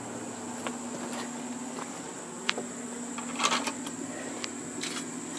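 A steady high chorus of insects, crickets among them, over a faint low hum. It is broken by a single click and by short metallic jingles of loose deck screws clinking in a hand, about three and a half seconds in and again near the end.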